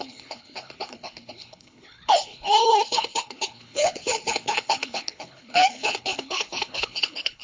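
A baby laughing hard in long runs of quick belly laughs, with a loud rising-and-falling squeal about two seconds in. It cuts off suddenly near the end.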